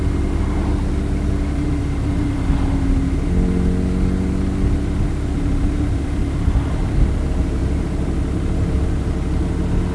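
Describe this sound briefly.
Motorcycle engine running at road speed, heard from the bike being ridden, over a low rumble of wind and road noise.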